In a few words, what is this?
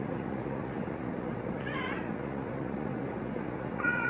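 cat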